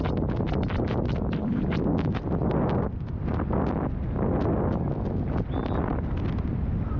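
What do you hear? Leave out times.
Downhill mountain bike ridden flat out down a rough dirt and gravel trail, heard from a helmet camera: a steady wind rush over the microphone with tyre noise and a constant run of sharp knocks and rattles from the bike over the bumps.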